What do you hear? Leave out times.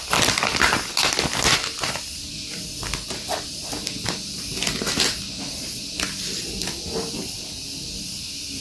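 Clear plastic zip-lock sticker bags crinkling as hands dig into them and pull out paper stickers, in a dense irregular crackle. After about two thirds of the stretch it dies down to soft, occasional rustles of paper stickers being sorted.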